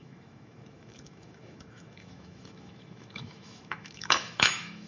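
Knife and fork working on a ceramic plate while cutting a bite of stuffed baked potato: faint scraping and light ticks, then a few sharp clicks near the end, the last with a brief ring.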